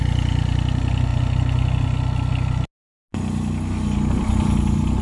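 Excavator's diesel engine running steadily, with a brief dropout to silence about two and a half seconds in.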